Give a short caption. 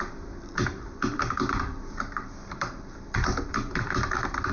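Typing on a computer keyboard: irregular bursts of quick keystrokes with short pauses between them.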